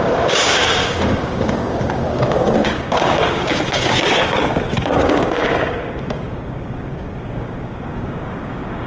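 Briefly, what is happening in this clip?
Skateboard wheels rolling on pavement.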